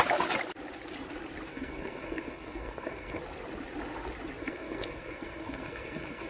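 A few sharp knocks and clatters of plastic bowls being handled, stopping suddenly about half a second in. After that comes a faint, steady trickle of water.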